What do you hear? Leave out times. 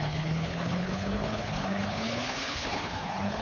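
Diesel pickup truck's built engine held at high revs during a burnout, its pitch climbing again and again in repeated rises, over the steady hiss and scrub of spinning rear tyres.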